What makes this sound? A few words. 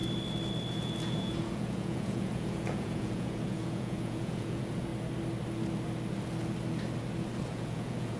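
electrocautery unit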